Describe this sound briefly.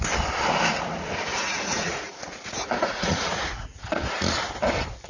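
Irregular scraping and rubbing of a climber's shoes, knee pads and clothing against the sandstone walls of an offwidth crack as he shuffles down it, with many short, sharper scuffs.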